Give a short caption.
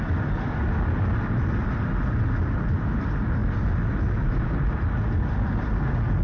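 Steady, loud rumble of road and engine noise inside a moving car, picked up by the dashcam's microphone.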